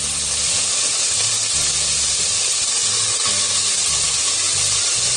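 Diced vegetables (green beans, potato, capsicum and carrot) frying in hot oil in a steel pot: a steady sizzle.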